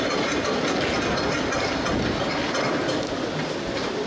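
A run of rapid, irregular clicks over steady outdoor background noise.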